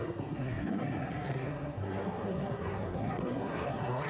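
Futsal play on a hardwood gym floor: ball contacts and shoe sounds on the court, echoing in the hall, with players' and onlookers' voices in the background.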